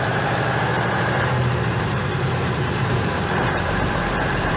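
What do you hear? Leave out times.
Skoda 706 RT diesel engine of a 1977 Jelcz 272MEX city bus idling, heard from inside the bus.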